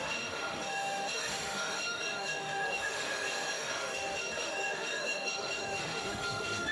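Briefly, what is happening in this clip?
MLW S-12 switcher's ALCO 539 six-cylinder turbocharged diesel engine running at low throttle: a steady rumble with a steady high whine.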